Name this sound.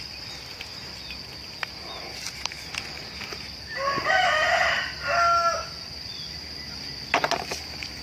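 rooster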